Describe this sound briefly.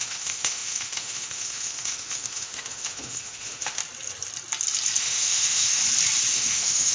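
A cube of butter melting in hot oil in a nonstick frying pan, sizzling with scattered crackles.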